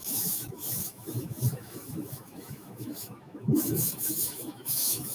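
Blackboard duster rubbing across the chalkboard in repeated short strokes, wiping off chalk writing, with a knock just before three and a half seconds in.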